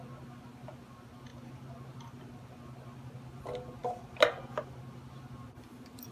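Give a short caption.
Hands handling an electric guitar's loaded pickguard and its wiring, making faint scattered clicks.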